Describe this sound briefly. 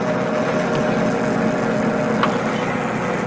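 Metal lathe running steadily with its motor and gear train whirring, spindle in reverse and lead screw engaged, during a single-point threading pass with a carbide tool on a resin pen blank.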